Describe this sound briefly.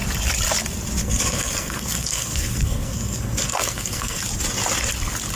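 Soft red dirt crumbled by hand into a bowl of water: gritty crumbling with irregular small splashes and wet sloshing as the dirt falls in.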